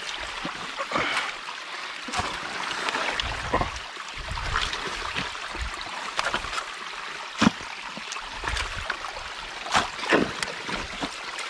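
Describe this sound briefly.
Water trickling and running through a beaver dam, with many sharp irregular snaps and knocks as sticks are pulled and broken out of the dam by hand.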